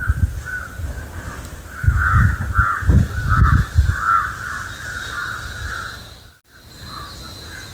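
Crows cawing over and over in the background, with a few low thuds about one and a half to three and a half seconds in; the sound drops out briefly near the end.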